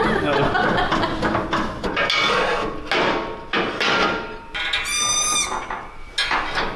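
Hydraulic motorcycle lift table being raised by its foot pump pedal: several clanking pump strokes about a second apart, with a brief high squeak partway through.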